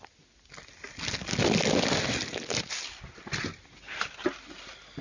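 Plastic packaging crinkling and rustling as it is handled, loudest about a second in, then a few light knocks and clicks.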